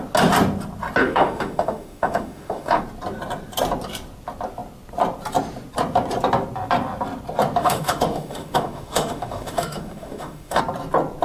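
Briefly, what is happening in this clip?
New sheet-metal repair panel being pushed and worked up into a rusty steel VW Bus lower A-post by hand: irregular clicks, taps and scraping of metal on metal as its notched tabs catch and slide inside.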